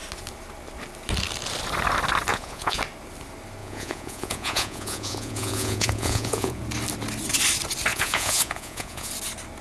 Sound effects > Objects / House appliances
Softcover Pages
I turn and flip through the pages of a softcover book